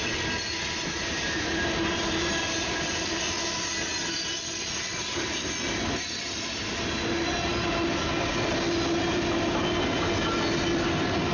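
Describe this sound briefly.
Freight cars of a mixed freight train rolling past close by: a steady, loud rumble of steel wheels on rail, with squealing wheels and clicking over the rail joints.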